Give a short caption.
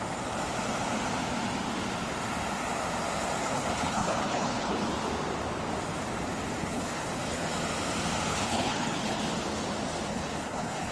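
Police patrol cars driving past one after another at a slow, steady pace: a steady tyre and engine noise that swells and fades as each car goes by.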